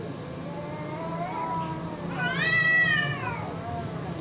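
Cats yowling at each other in a standoff: long, drawn-out threat yowls that waver and rise and fall in pitch, the loudest swelling up and dying away about two and a half seconds in.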